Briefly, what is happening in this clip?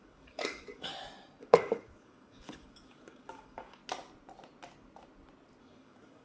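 Handling a paper instant-noodle cup: rustling of the cup and its peeled-back paper lid.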